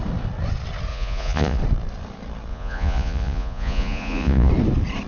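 Arrma Nero 4WD BLX monster truck driving on gravel and tarmac, its brushless motor whining under throttle about three and a half seconds in. A sharp knock comes about one and a half seconds in.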